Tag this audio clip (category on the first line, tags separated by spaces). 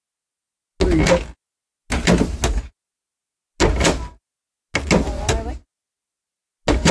Sound effects > Objects / House appliances
close dollhouse door foley open Phone-recording plastic